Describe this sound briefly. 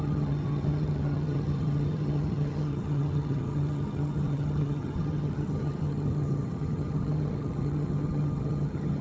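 ATR 42-600's turboprop engines and propellers heard from inside the cabin on final approach: a steady drone with a strong low hum, holding an even level.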